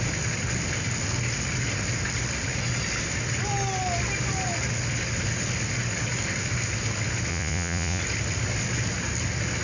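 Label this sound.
ambient noise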